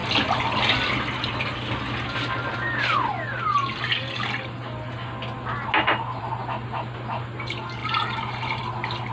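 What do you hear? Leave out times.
Water poured from a drinking glass into a pot of raw chicken pieces, splashing and filling over the meat, glass after glass.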